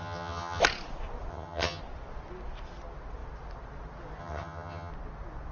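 Sharp cracks of a forged iron striking golf balls off a range mat: two cracks about a second apart. A steady low wind rumble runs underneath.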